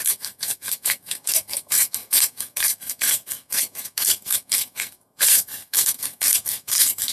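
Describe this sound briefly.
Plastic wrap crinkling and hands handling a raw lamb joint on a plate, in irregular bursts with pauses.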